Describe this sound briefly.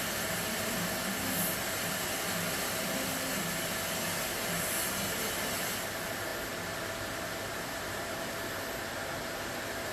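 Steady background hum and hiss with two faint, thin whining tones.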